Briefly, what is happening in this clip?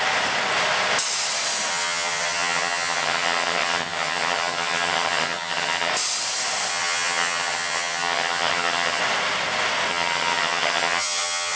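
Track tamper machine's diesel engine and hydraulic system running steadily as it works its outrigger jacks.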